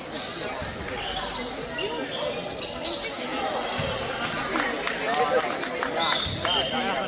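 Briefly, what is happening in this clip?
A basketball bouncing and being dribbled on a wooden gym floor during play, irregular thuds echoing in a sports hall, with players' voices mixed in.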